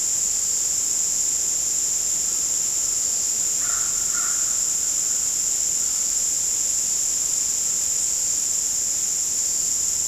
Stereo field recording taken at 6:30PM deep in the woods of rural North Carolina on the eastern seaboard of the United States. Largely free of human sounds.